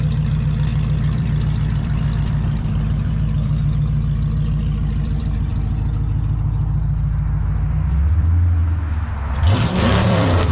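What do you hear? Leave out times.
Fuel-injected Ford 5.0 V8 in a 1949 Ford sedan, running at a steady idle.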